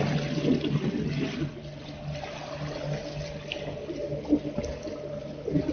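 Water rushing and splashing along the hull of a small homemade electric boat under way, with the steady hum of its twin electric motors. A single sharp knock comes about halfway through.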